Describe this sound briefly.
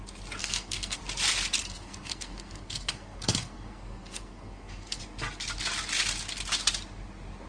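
Metal spatula scraping and clicking against a foil-lined baking tray of roasted sweet potato wedges, with the foil crinkling, in irregular bursts over a low steady hum.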